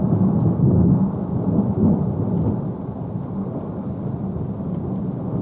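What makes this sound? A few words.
thunder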